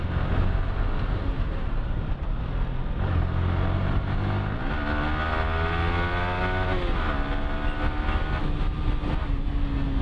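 Yamaha sport motorcycle's engine running while riding through town traffic, with wind noise on the microphone. About four and a half seconds in, the engine note climbs for two seconds as the bike accelerates, then drops back and eases off slowly toward the end.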